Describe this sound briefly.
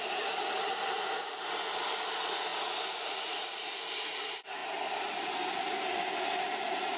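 Miniature turbine engine of a radio-controlled L-39 Albatros model jet running at low power after landing: a steady high-pitched whine over an airy rush.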